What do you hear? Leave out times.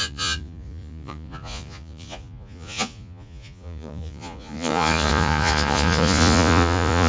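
A few clicks and knocks.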